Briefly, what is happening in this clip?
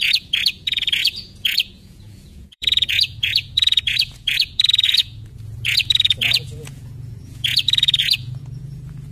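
Female prenjak, a rufous-headed tailorbird, calling from its cage.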